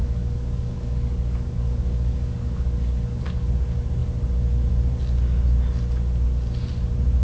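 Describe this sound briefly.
Steady low rumble with an electrical hum: room tone.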